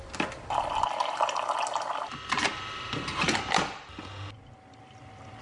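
Keurig single-cup coffee maker brewing: coffee streaming into a mug with the machine running, a sharp click a little before three and a half seconds in, then softer near the end.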